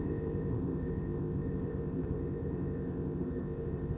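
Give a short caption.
Airliner engine and air noise heard inside the passenger cabin: a loud, steady low rumble with a faint steady whine above it.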